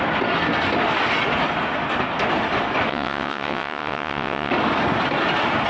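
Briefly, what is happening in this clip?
Passenger train arriving at a platform.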